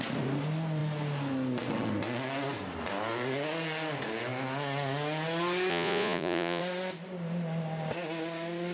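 Peugeot 208 rally car's engine at full racing load through a bend: revs drop as it brakes, then climb in several pulls through the gears, with a sharp fall in pitch at each shift. The sound cuts off abruptly near the end.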